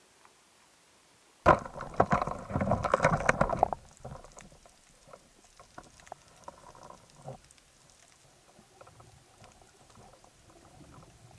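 Water splashing and bubbling right at an underwater action camera, starting suddenly about one and a half seconds in and loudest for about two seconds. It then settles to softer crackling and low rumbling water noise.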